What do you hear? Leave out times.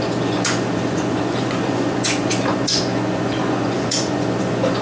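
A person eating pork chop by hand, close to the microphone: short wet lip smacks and mouth clicks, about eight scattered through.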